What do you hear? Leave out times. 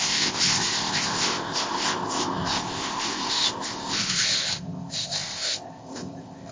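Hand trowel scraping and smoothing wet cement plaster on concrete stair steps, in repeated strokes with short pauses.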